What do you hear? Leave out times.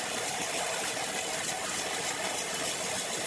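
Large horizontal band sawmill cutting lengthwise through a big log: the steady running of the machine and the hiss of the band blade in the wood.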